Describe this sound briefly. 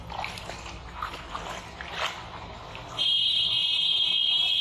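Water splashing and dripping as a wet cast net is gathered and dipped in shallow pond water.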